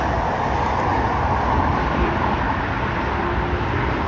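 Spirit Airlines Airbus jet on the runway, a steady rushing jet-engine noise with a low rumble underneath.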